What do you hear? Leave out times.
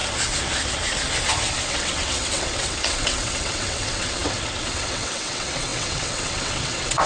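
Food frying in a pan with a steady sizzle, stirred with a utensil that clinks and knocks against the pan now and then.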